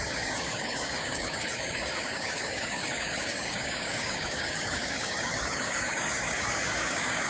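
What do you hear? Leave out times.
Steady rushing of a small waterfall cascading down a rock chute.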